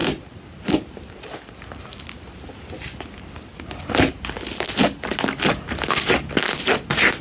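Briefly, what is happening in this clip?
Hands squeezing, pressing and stretching a large mass of fluffy slime, giving off sticky crackling and popping in irregular clusters, with quieter stretches in between.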